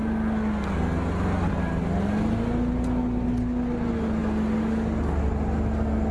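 UAZ Bukhanka van's four-cylinder petrol engine labouring steadily under load on a steep climb. Its note sags about a second in and picks up again around two and a half seconds in. It is running on three cylinders with a spark-plug lead off.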